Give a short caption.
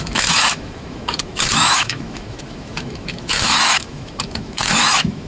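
Milwaukee cordless impact wrench with a 17 mm socket hammering loose the wheel bolts.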